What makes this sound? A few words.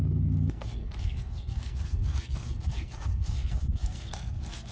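paintbrush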